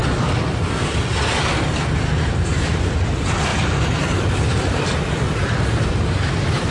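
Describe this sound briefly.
Double-stack intermodal container train cars rolling past on steel rails: a steady, heavy rumble of wheels and cars.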